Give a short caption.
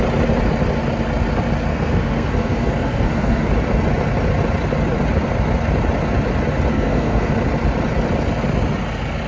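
2014 International ProStar truck tractor's diesel engine idling steadily, heard close at the open engine bay.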